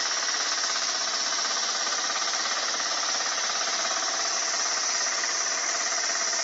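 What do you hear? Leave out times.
A walk-behind hand tractor's small air-cooled single-cylinder engine running loud and steady as its rotary tiller works through weedy ground.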